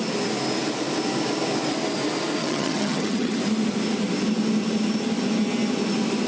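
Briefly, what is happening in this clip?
T-45 Goshawk's Adour turbofan running steadily in flight, heard from inside the cockpit: a continuous drone with a thin high whine over it.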